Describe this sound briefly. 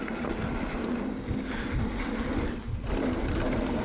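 Electric mountain bike ridden fast over a dirt trail: wind rumbling on the handlebar-mounted camera, tyres on loose dirt and the bike rattling.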